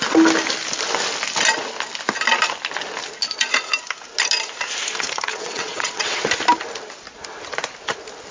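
Crampon points and an ice axe scraping and clicking on loose, broken rock and scree during a scramble. The steps crunch irregularly, with small stones shifting underfoot.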